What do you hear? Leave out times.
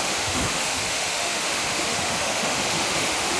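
River in flood, fast muddy floodwater rushing.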